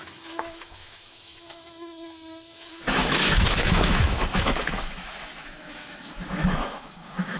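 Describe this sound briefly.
Flies buzzing close by, a faint wavering hum, over a steady high insect hiss, with scattered rustles, knocks and clicks from moving through brush and rock.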